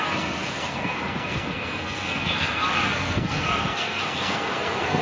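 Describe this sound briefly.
Double-stack freight train rolling past: a steady rumble of steel wheels on rail, with faint clicks and brief high wheel squeals.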